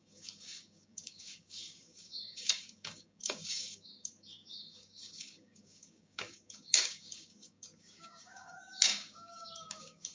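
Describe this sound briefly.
Hands kneading and pressing soft wheat dough on a floured plastic plate.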